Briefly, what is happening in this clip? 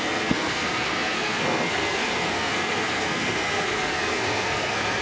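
Light single-engine aircraft's engine and propeller running steadily at cruise power, heard inside the cockpit as an even rushing drone with a faint steady hum.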